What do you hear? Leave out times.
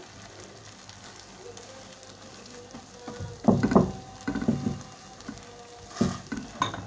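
Okonomiyaki batter of shredded cabbage and egg sizzling in a nonstick frying pan.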